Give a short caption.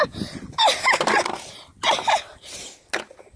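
Short bursts of a boy's voice, unclear exclamations or laughter, in three spells.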